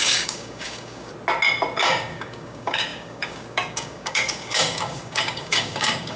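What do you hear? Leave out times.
Hydraulic jack on a car-body rotisserie stand being pumped by hand, raising the rear of the body.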